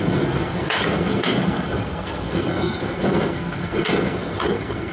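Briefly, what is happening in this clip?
A few sharp knocks of tools on a Mahindra 575 DI tractor's front axle over a steady rumble of road traffic.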